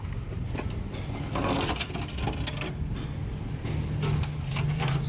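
Electric water pump running with a steady hum while its water jet splashes on the wet floor; the hum grows louder about three and a half seconds in.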